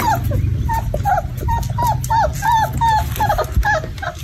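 Basset hound puppies whimpering in a rapid string of short, high whines, each rising then falling, about four a second.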